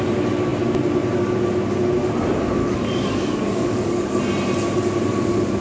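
Steady hum of heavy electric machinery with several held tones, and a faint higher whine rising in about two and a half and four and a half seconds in.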